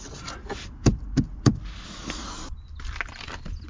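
Gear being gathered up from a car: a handful of sharp knocks and thumps, three in quick succession a little after a second in and more near the end, with a rustle in the middle that stops abruptly.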